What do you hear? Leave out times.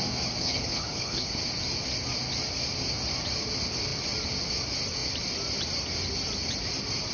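A steady, high-pitched chorus of chirring insects.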